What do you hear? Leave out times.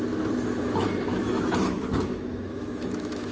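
CAT 320D excavator's diesel engine running under load as the bucket digs and drags soil through tree roots and branches. Frequent sharp knocks and cracks of wood snapping and the bucket striking are heard over the steady engine hum.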